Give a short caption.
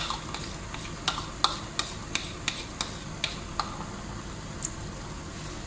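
A spoon scraping and tapping a plastic bowl to empty tomato sauce into a cooking pot.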